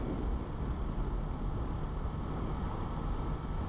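Yamaha MT-03's parallel-twin engine running steadily at a cruise, mixed with wind rushing over the microphone.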